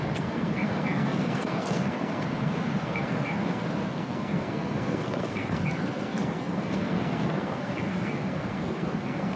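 Steady city street ambience with traffic passing. A few short light knocks come as a block of ice is pushed along brick paving by foot, and short high falling chirps repeat in pairs every second or two.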